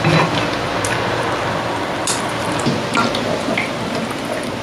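A few faint, scattered clicks and drips as freshly boiled tofu drains in a stainless steel colander.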